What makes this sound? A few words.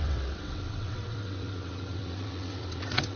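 car ventilation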